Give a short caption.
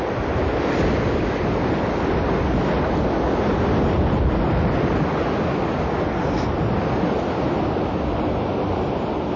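Heavy surf surging and breaking against coastal rocks, a steady loud wash of sea, with wind buffeting the microphone.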